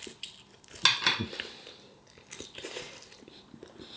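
Metal fork knocking and scraping on a plate, loudest about a second in, with chewing in between.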